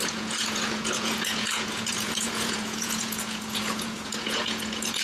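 Plastic mailer bag crinkling and rustling in irregular short bursts as hands rummage inside it, over a faint steady low hum.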